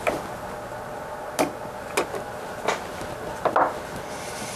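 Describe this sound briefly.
Scattered light metallic taps and clicks of an SMA torque wrench being fitted onto a connector and handled.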